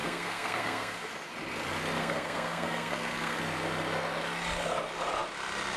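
Corded reciprocating saw running steadily as it cuts through the end of a wooden stair tread nosing at the stringer, its motor hum steady under the cutting noise. The saw dies away near the end.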